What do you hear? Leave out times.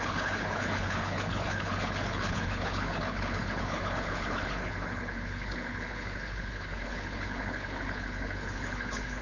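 Heavy diesel engine of earthmoving equipment running steadily, a continuous low drone with a steady higher whine over it.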